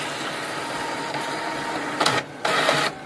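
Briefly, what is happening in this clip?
HP Envy 6000 series inkjet printer running during automatic two-sided printing.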